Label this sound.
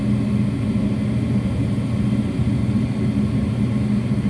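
furnace inducer fan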